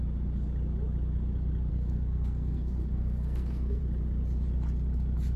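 A car engine idling with a steady low hum and no change in pitch, from the parked Mercedes-Benz SLK 350 with its brake lights lit.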